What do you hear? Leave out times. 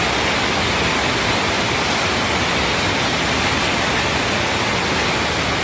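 Steady rain falling on wet paving, an even hiss with no break.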